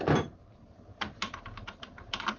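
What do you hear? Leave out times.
A ratchet and bit being handled: irregular light clicks and metallic taps, some in quick little runs.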